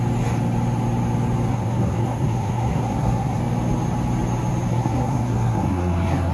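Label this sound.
diesel truck engine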